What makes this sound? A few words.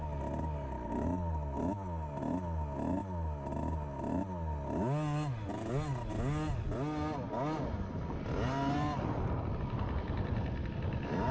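dirt bike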